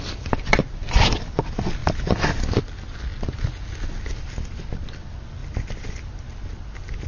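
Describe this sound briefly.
Pet rats scrabbling and clambering over gourds, pumpkins and artificial grass close to a microphone: many small ticks and scuffs of claws.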